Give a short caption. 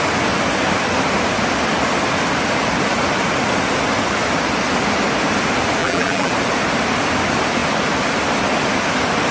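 Mountain stream cascading down over rocks in small falls: a steady, even rush of water.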